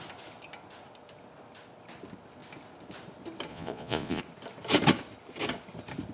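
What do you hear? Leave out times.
Utility knife slicing and scraping lengthwise along an old fishing rod grip, cutting slits to strip it off the blank, with a few sharp knocks in between.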